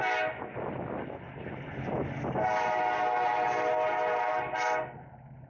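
Norfolk Southern freight locomotive's air horn: a short toot, then a long blast of about two and a half seconds, over the rumble of passing freight cars.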